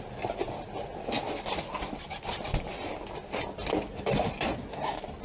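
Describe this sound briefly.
Irregular scraping, rubbing and clicking as an RV water heater in foam packing is worked into a framed cut-out in an RV's sidewall.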